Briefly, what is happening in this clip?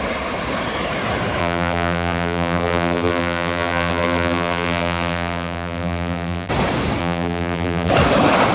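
Small waves washing up on a sandy shore: a steady wash of surf with two louder surges as waves break.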